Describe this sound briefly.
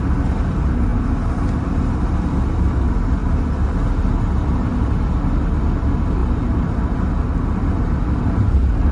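Steady low rumble of a car driving along a country road, engine and tyre noise heard from inside the cabin.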